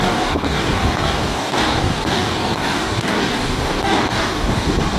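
Fireworks going off in a series of sharp bangs, about two a second, over a steady background hiss.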